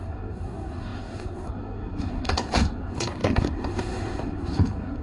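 Metallic anti-static bag crinkling and crackling in gloved hands as a graphics card is pulled out of it. A run of sharp crackles starts about halfway through and ends in one louder snap, over a low steady hum.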